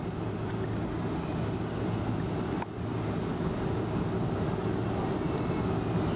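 Steady cabin noise of a Boeing 747-400 taxiing on the ground, its engines running at low taxi thrust: a continuous rumble with a low hum, heard from inside the passenger cabin.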